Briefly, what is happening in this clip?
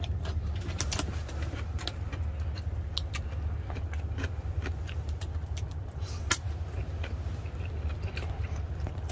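A man chewing a mouthful of grilled beef, with scattered wet clicks and lip smacks from his mouth. Under them runs a steady low hum.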